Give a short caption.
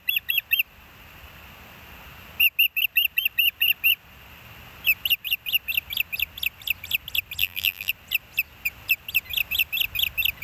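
Ospreys calling at the nest.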